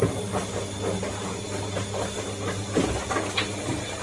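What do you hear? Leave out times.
Siemens WD14H420 washer-dryer running with a steady low electrical hum, together with irregular clicks and knocks.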